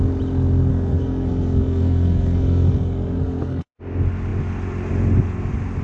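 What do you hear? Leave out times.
Small boat's outboard motor running steadily at cruising speed, with water rushing along the hull.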